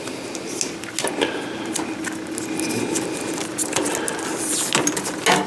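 Vinyl electrical tape being pulled off the roll and wrapped around plastic wire nuts on the wire connections, with several sharp small clicks and rattles of the nuts and wires being handled.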